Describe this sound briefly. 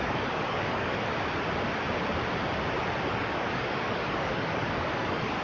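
Air-driven cartridge spray gun spraying hybrid polyurea truck bed liner.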